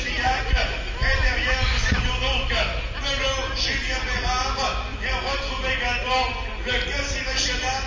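A race announcer's commentary over a public-address loudspeaker, the words indistinct. Two sharp low thumps cut through it about a half and one and a half seconds in.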